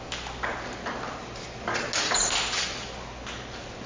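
Table tennis rally: a ping-pong ball clicking back and forth off paddles and the table, with a quick cluster of louder clicks about two seconds in.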